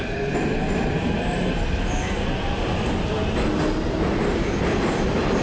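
Kyiv metro train heard from inside the carriage, running as it pulls out of the station, with a steady rumble of wheels and motors and a faint rising whine as it picks up speed.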